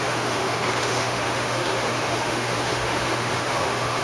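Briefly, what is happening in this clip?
Aquarium sump running: a steady pump hum with water and air bubbles churning in the tank.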